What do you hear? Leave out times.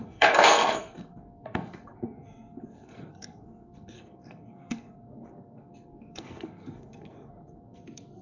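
Small metal clicks and ticks of a keyed drill chuck being handled: the chuck key, the drill bit and the chuck's knurled sleeve clinking together as the jaws are opened and the bit is fitted by hand.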